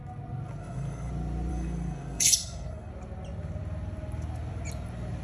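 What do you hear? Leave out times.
Lovebirds giving short, sharp, high-pitched chirps, about a dozen scattered through.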